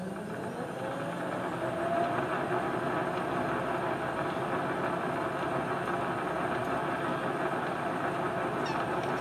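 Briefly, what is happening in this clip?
Metal lathe spinning up with a rising whine and running steadily while a boring-bar threading tool cuts internal NPT pipe threads, the half nut engaged.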